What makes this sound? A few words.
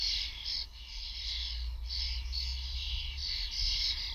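starling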